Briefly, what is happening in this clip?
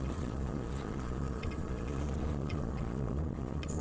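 Small outboard motor running steadily at trolling speed on an inflatable boat, with wind buffeting the microphone.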